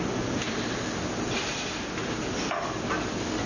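Restaurant kitchen ambience: a steady hum and noise with scattered knocks and clatter of utensils and pans, the sharpest knock about two and a half seconds in.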